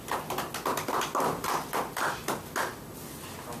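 A small audience clapping briefly: a couple of seconds of distinct, uneven claps that die away, followed by a woman starting to speak.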